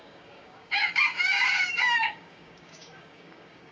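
A rooster crowing once, a loud pitched call of about a second and a half, starting about a second in.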